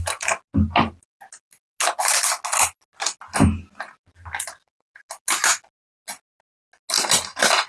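Trading cards and their foil pack being handled by hand: short dry rustles and clicks in separate bursts, as cards are slid, flipped and set down.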